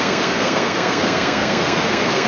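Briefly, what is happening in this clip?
Fast mountain stream rushing over rocks: a steady, even wash of water noise.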